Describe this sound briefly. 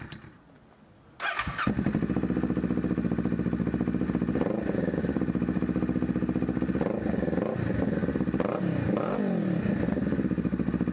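Kawasaki Z650 parallel-twin engine running through an IXIL L3XB exhaust, idling and revved up and down in repeated short blips with the baffles fitted.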